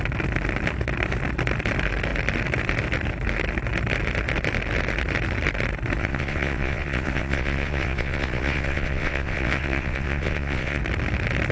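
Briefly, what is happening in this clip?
Wind rushing over a GoPro Hero 3+ microphone on a road bike descending at speed: a loud, steady rumble and rush.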